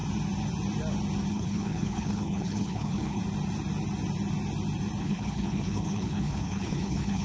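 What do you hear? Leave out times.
Two drag-racing cars' engines running loud and steady at the starting line.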